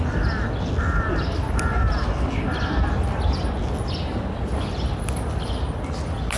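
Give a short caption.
Footsteps on stone paving at a steady walking pace over a low outdoor rumble.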